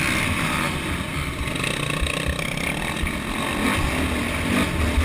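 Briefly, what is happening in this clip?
Dirt bike engine heard from onboard, revving up and easing off again and again as the bike accelerates and slows along a dirt motocross track, with heavy wind buffeting on the camera microphone.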